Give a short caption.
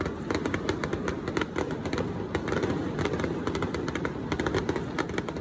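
Aerial fireworks shells bursting in a dense barrage, rapid crackling and booms running together without a break.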